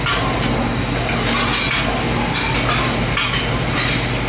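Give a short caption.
Busy commercial kitchen line: a steady low hum and rush, as from the range ventilation.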